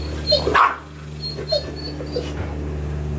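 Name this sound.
puppy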